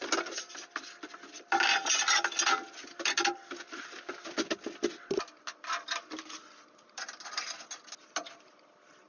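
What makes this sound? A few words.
table saw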